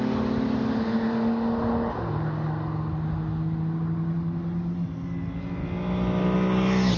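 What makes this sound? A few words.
car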